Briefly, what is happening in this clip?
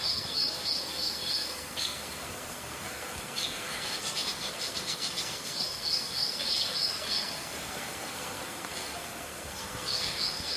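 Male baya weaver singing.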